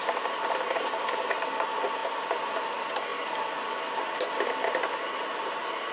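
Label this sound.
screwdriver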